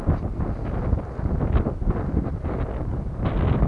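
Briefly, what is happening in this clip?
Wind buffeting the microphone: a steady low rumble that swells and eases, with a few short knocks and rustles scattered through it.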